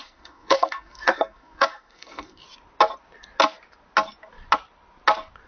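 Hand-forged side axe chopping down the side of a split ash stave held upright on a block, hewing off shavings to rough-shape and true a longbow stave. About nine sharp strikes come a little under two a second, with a short pause about halfway.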